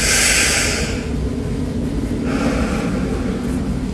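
A man breathing deeply through the mouth during a breathing exercise. There is a strong, airy breath in the first second and a softer breath about two and a half seconds in.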